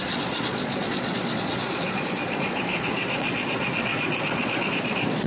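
Coloured pencil shading on paper with quick, even back-and-forth strokes, a faint scratchy rubbing.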